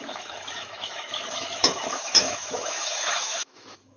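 Onions and spices frying in oil in a steel pressure cooker, sizzling steadily while a metal spatula stirs and scrapes the pot, with two sharp clinks of the spatula against the metal about one and a half seconds in. The sizzle cuts off suddenly near the end.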